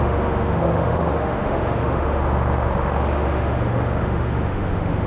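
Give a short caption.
A formation of five Eurocopter EC120 Colibri helicopters flying by: steady rotor and turbine noise, heaviest in the low end.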